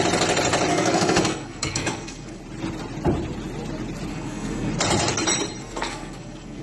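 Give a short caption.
JCB backhoe loader working at a building's stone facade: its engine runs while the arm knocks at the masonry, giving sharp knocks and two louder noisy stretches. Voices are heard alongside.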